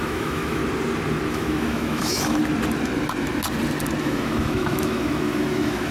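A steady low mechanical hum, with a brief rustle about one and a half seconds in and a few sharp clicks about a second later.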